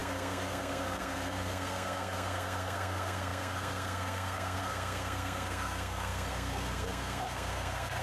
ambiente day rain loud vehicle
Rain ambience with a vehicle in background that is driving away
ambience, atmosphere, atmospheric, background-sound, day, far-away, field-recording, rain, soundscape, summer, summer-time